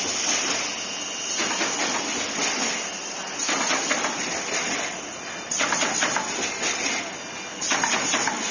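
Automatic corrugated-cardboard partition assembly machine running: a dense clatter of rapid clicks and knocks over a steady high hiss, louder and softer in turns every second or two.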